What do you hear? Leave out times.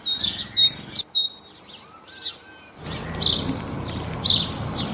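Small garden birds chirping, faint: many quick, short call notes in a busy, overlapping chatter.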